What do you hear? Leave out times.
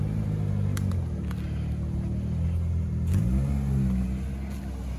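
Off-road SUV engine revving up and down in repeated swells while the vehicle crawls over a rough, rutted forest trail.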